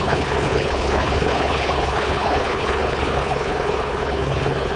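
Sightseeing boat's engine running steadily under way, an even low drone heard from on board.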